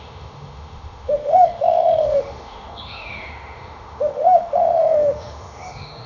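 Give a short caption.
Spotted dove cooing.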